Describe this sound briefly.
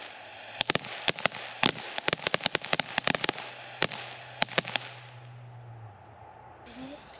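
Consumer firework fountain spraying with a steady, loud hiss.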